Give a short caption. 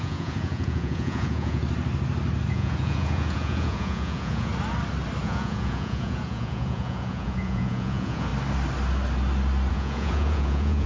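A motor vehicle's engine running nearby, its low hum shifting in pitch in steps.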